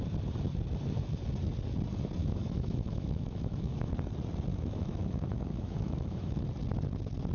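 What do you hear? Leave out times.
Wind rushing over the microphone at downhill speed, over the steady rumble of longboard wheels rolling on asphalt.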